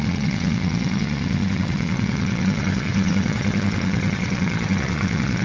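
Quad bike (ATV) engine running at a steady low speed as the quad wades through deep water, with no revving.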